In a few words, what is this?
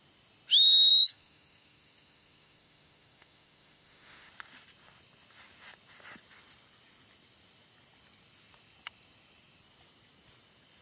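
whistle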